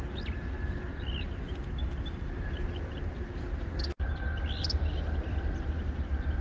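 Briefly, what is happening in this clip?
Outdoor ambience of wind rumbling on the microphone, with scattered short bird chirps and a faint steady hum underneath.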